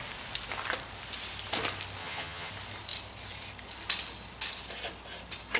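Scattered light clicks and knocks from a tape measure and a wooden board being handled against a table saw, over a faint steady low hum; the saw is not running.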